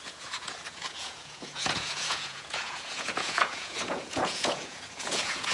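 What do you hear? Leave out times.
Paper rustling and flapping as the stiff pages of a picture book are turned and a fold-out spread is opened out, with a few sharper snaps.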